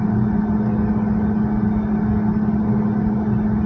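Steady hum inside a Rivian electric vehicle's cabin, with one constant low tone over a soft rumble, as from the climate-control fans running.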